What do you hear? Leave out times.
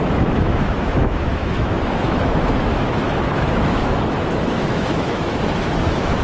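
Whitewater rapids rushing steadily around a kayak, with wind noise on the microphone.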